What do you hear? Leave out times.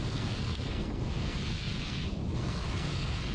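Wind rushing over the camera microphone of a skier going downhill.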